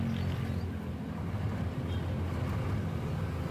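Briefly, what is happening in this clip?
Ten-wheeler truck's diesel engine running under way, heard from inside the cab.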